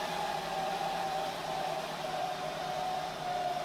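Dell PowerEdge R730 server's cooling fans running fast during boot, "getting a little angry": a steady airy rush with a whine that settles slightly lower in pitch about one and a half seconds in.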